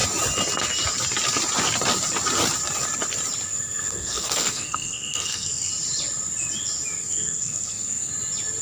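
Forest ambience: a steady high insect buzz, with a bird's short level whistle repeated every few seconds and a few quick chirps around the middle. A few soft rustles or steps in the dry undergrowth break in now and then.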